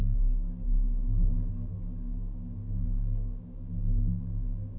Lunenburg County, NS, Canada - Wind and waves resonating inside the metal jetty support 2
This jetty is built with large hollow metal pipes providing the main supports. Usually they are made from solid wood. The gentle wind and waves resonate inside the pipe taking on the frequencies and harmonics given by its dimensions, which are slightly different from the other pipe supports.
10 October 2015, 17:15